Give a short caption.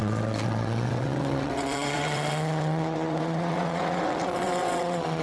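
Renault Clio 2 RS four-cylinder engine heard from inside the cabin, pulling hard around a race circuit at a steady drone.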